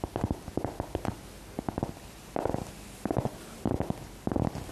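Fingers and fingernails tapping quickly on a round cork board close to the microphones, in short rapid runs of taps with a pause of about a second early on.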